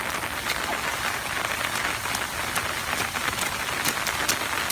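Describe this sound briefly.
Steady rain falling on wet pavement, a dense even hiss.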